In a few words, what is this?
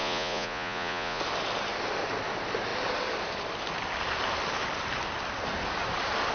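wind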